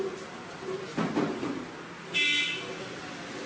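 A short high-pitched toot about two seconds in, over faint voices in the room.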